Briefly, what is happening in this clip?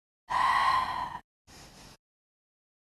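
A woman breathing hard through an exercise.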